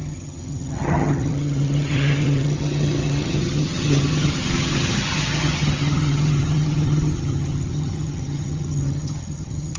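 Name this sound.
vehicle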